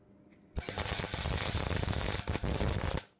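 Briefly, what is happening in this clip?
MIG welder arc crackling as two short welds are laid on a steel turbo exhaust manifold pipe.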